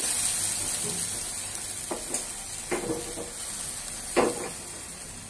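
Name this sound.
sizzling pan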